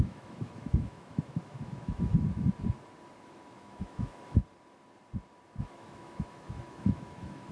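Irregular low thumps and rumbles, about a dozen of them, of handling noise on a microphone lying on the altar as hands rest on it and move, with a faint steady tone underneath.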